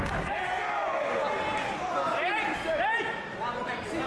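Spectators and cornermen shouting over one another during a kickboxing exchange, with a heavy thud right at the start as punches land.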